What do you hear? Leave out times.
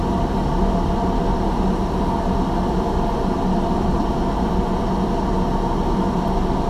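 Steady hum and low rumble of a car's engine and tyres, heard from inside the cabin while driving slowly.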